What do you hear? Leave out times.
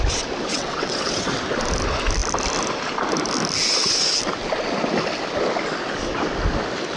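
River water running and splashing, with scattered small knocks and bumps of gear and handling.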